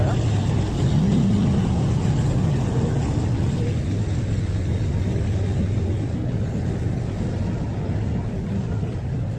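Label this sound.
armoured vehicle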